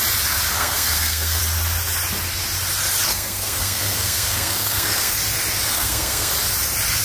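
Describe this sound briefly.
Self-serve car wash pressure-washer wand spraying a steady high-pressure jet onto a car roof, blasting off snow and ice, with a loud continuous hiss of spray and a low hum underneath.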